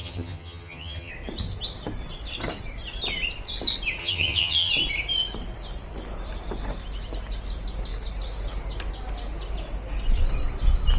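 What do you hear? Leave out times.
Many small songbirds chirping and trilling at once, a continuous chorus of quick, high twittering.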